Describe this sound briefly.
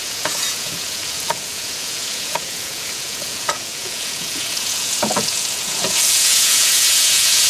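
Wild boar meat sizzling in butter and oil in a hot frying pan.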